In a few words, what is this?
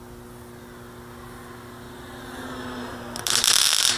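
RC plane motor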